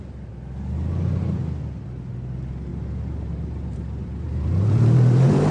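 Hovercraft engine running low and steady, then revving up from about four and a half seconds in, rising in pitch and growing louder.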